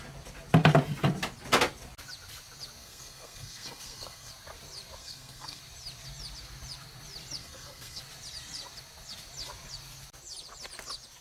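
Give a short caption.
Chickens clucking faintly.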